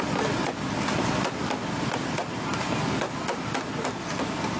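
Sharp chopping knocks from a utensil striking a board, irregularly spaced at about two or three a second, over steady background noise.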